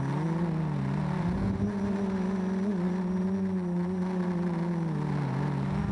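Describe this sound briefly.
Armattan Rev2 FPV quadcopter's brushless motors and propellers whining in flight, picked up by the camera on board. The pitch rises and falls continually with the throttle.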